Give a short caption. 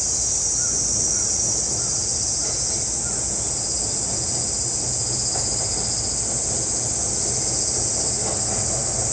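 Steady high-pitched drone of a summer insect chorus.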